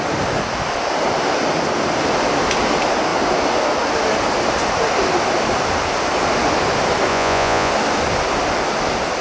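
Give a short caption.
Steady outdoor rushing of wind and surf, with an uneven low rumble of wind buffeting the microphone.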